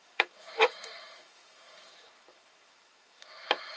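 Handling of a homemade flat-top mole trap as it is set: three short, sharp clicks and knocks of its wooden block and fittings, two in the first second and one near the end, with quiet between.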